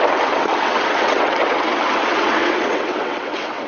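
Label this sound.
train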